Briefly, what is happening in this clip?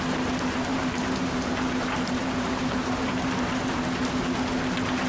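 Recorded steady rain, an even hiss with scattered drops ticking through it, over a continuous low steady hum, the track's added frequency tone.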